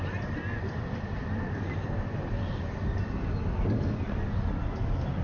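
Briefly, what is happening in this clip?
Outdoor ambience of small birds chirping intermittently over a low, uneven rumble of open-air noise.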